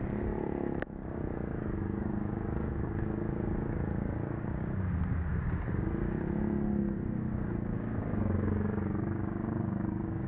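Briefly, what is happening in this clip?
Motorcycle ridden through heavy rain: its engine running, the pitch drifting up and down with speed, over a steady noise of rain and wind.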